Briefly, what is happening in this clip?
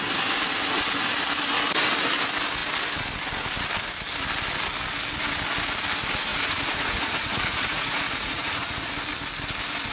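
Automatic MIG welding arcs on a pipe-flange welding line, several torches burning at once with a continuous crackling sizzle. Under it runs a steady low machine hum.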